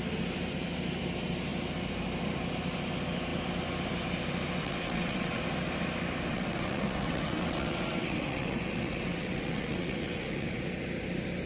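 Hydraulic excavator's diesel engine running steadily, without pause or change in level.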